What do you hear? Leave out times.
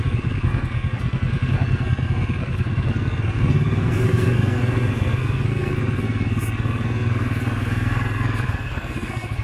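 Suzuki KingQuad 750 ATV's single-cylinder engine running at low trail speed.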